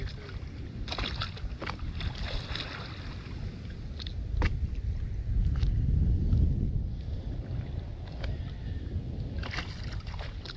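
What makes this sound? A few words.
wind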